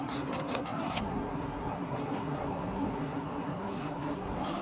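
A steady mechanical hum with a low drone, with a few faint scratching strokes of hand sanding on a primed wheel rim using 800-grit sandpaper.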